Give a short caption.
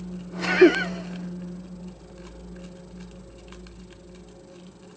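Small screwdriver driving an M3 bolt through a 3D-printed plastic extruder body: faint, scattered clicks and scrapes of metal tool and bolt on plastic over a low steady hum.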